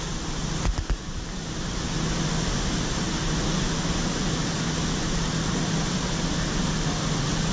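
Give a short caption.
Diesel engine of a train standing at the platform, running steadily at idle as a low, even drone.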